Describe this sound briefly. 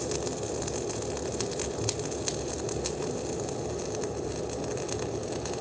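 Gas-shielded flux-cored arc welding: a cap pass with Bohler Diamondspark .045 flux-cored wire under 75/25 argon-CO2 at 24 volts and 360 wire feed speed. The arc gives a steady, continuous crackle and hiss with spatter.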